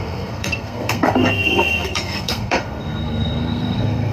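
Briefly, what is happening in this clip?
Metallic clinks and knocks from the metal body and parts of a dismantled electric iron being handled.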